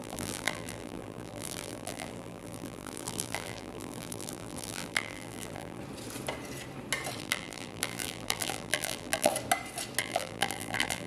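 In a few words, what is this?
bowl and pot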